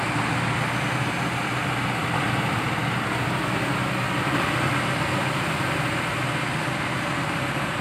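Kobelco SK200-8 hydraulic excavator's diesel engine running steadily under working load as the boom and arm move.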